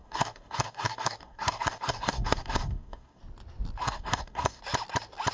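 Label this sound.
airsoft gun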